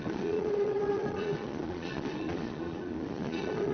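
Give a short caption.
Train pulled by an 1870s steam locomotive, heard from aboard: a steady rolling rumble and clatter.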